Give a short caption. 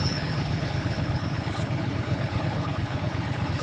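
Triumph T120 Bonneville's 1200 cc parallel-twin engine running steadily at an even pace, with no revving.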